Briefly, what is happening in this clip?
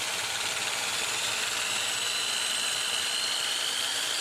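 Old Skil 3/8-inch corded electric drill running free with no bit load, its motor starting slowly and speeding up as the trigger is squeezed further.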